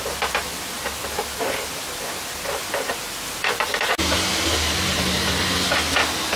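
Light clicks and taps of thread and fingers handled at a sewing machine's needle plate and presser foot, with a quick cluster of sharp clicks about three and a half seconds in. A steady low hum starts just before four seconds in.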